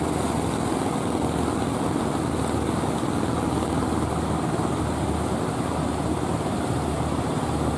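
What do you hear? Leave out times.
Motor of a wooden fishing boat running steadily as it pushes through breaking surf, over the wash of the waves.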